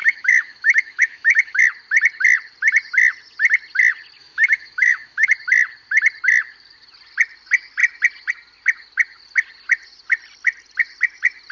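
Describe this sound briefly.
European bee-eaters calling.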